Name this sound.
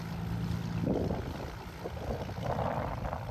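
airplane engine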